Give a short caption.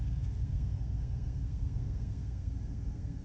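Steady low rumble of a moving vehicle heard from inside its cabin, running evenly without change.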